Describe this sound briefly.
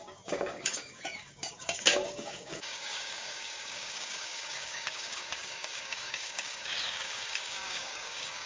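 Metal rice cooker body being handled: a few clinks and knocks.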